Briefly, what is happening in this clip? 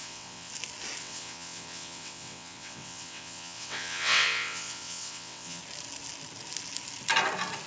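Vegetables sizzling on the hot grate of a gas grill: a steady hiss.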